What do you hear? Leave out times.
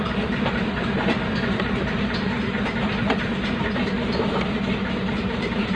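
A steady low hum over even background noise, with a few faint small clicks.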